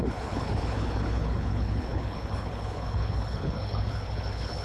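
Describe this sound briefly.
Irish Rail class 071 diesel locomotive's EMD two-stroke V12 engine running with a low, steady drone as the locomotive creeps forward at the head of a freight train.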